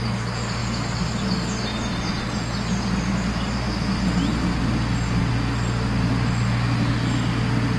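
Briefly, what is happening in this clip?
Steady outdoor background: a constant low hum under an even hiss, with faint high bird chirps scattered through it.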